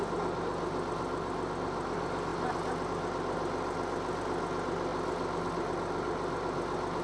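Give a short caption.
Crawler bulldozer's diesel engine idling steadily at an even pitch.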